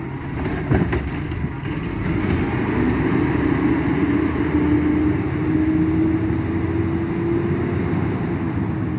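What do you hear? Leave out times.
Mack LEU garbage truck with a Heil Curotto-Can arm: the diesel engine revs up and holds while the truck works a cart. A run of loud bangs and knocks follows as the cart is handled and emptied, with a brief high squeal among them.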